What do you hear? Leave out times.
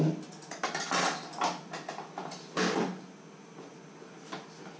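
Kitchen clatter: several bursts of knocks and rattles as things are handled and moved about, over a steady low electrical hum.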